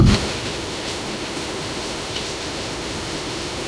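Steady rain falling on pavement and grass, an even hiss, with one short low thump just after the start.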